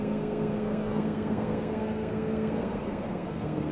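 Toyota Celica VVTi GT engine running under way, heard from inside the cabin over road and wind noise. The engine note holds steady, then changes about three seconds in as the revs shift.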